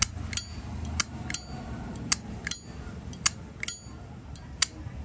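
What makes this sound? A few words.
lighter lid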